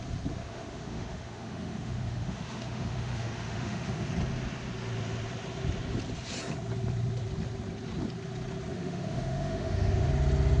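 Outboard motor on an inflatable dinghy running steadily under way, a steady hum over the rush of water. The low rumble grows louder near the end.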